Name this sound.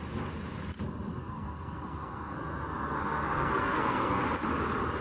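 jet airliner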